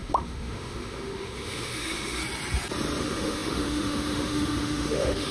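Steady city street noise with a traffic hum. About half a second in, a brief, loud, sharply rising squeak cuts through, and a faint steady hum joins from about three seconds in.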